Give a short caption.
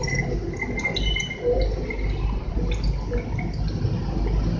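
Thickened milk being poured into a plastic bottle: a steady liquid filling sound.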